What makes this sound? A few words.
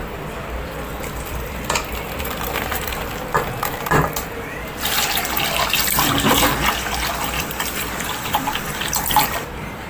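running water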